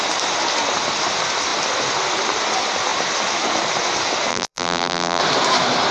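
Steady hiss of rain falling, which cuts out completely for a split second a little before five seconds in.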